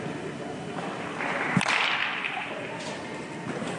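A baseball bat hits a ball once with a single sharp crack about two seconds in, followed by a brief echo through the large indoor hall.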